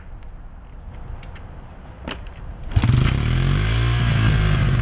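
Honda XR70 dirt bike's small four-stroke single-cylinder engine being kick-started: a couple of sharp clicks from the kick lever, then the engine catches about three seconds in and runs steadily with a slight rise and fall in pitch.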